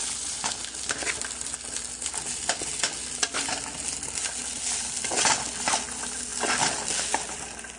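Fried rice sizzling in a hot pan as a metal spoon stirs and tosses it, with repeated scrapes and knocks of the spoon against the pan. It grows quieter near the end.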